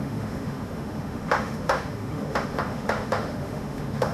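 Chalk writing on a blackboard: a run of short, sharp taps and scrapes of the chalk stick against the board, starting about one and a half seconds in, over a steady low hum.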